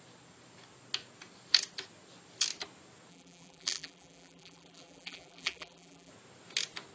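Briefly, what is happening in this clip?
Scattered light clicks and taps of chain, plastic chain guides and small metal parts being handled by hand while a balance-chain guide is fitted on a Saab B235 engine's timing end, about a dozen sharp clicks at irregular intervals.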